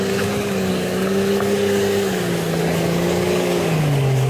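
Komatsu crawler bulldozer's diesel engine running steadily under load as it pushes broken concrete slabs. Its note drops about halfway through and again near the end.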